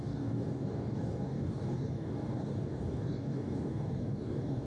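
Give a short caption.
Embraer E190's twin GE CF34-10E turbofan engines at takeoff thrust, heard from a cabin seat over the wing: a steady, loud noise with a faint steady whine as the jet lifts off the runway and climbs.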